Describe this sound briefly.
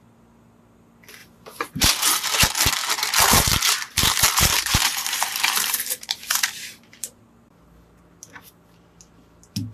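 Unboxing a toy building set by hand: taps and clicks on a small cardboard box.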